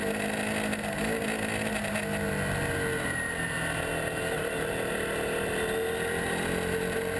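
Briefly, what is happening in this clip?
Small motorbike engine running on the move, its pitch climbing and dropping with the throttle.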